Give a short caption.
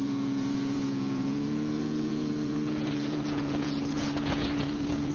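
Motorcycle engine pulling away from a stop and accelerating, holding a steady pitch as road speed climbs, with wind noise on the camera building as the bike speeds up.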